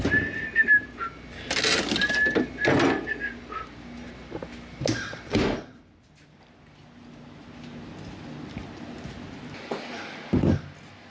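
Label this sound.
whistling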